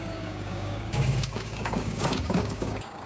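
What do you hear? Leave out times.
Heavy diesel engine running steadily.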